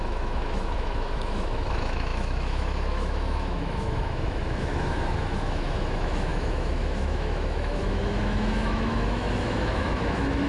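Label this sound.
motorcycle traffic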